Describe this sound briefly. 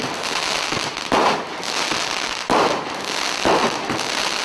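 Black Cat Centurion 105-shot single-ignition firework cake firing shot after shot.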